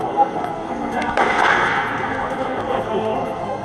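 A single sharp crack of a baseball bat striking a ball, about one and a half seconds in, over distant voices in the background.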